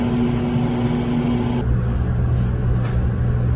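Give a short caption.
A steady machine hum, like a fan.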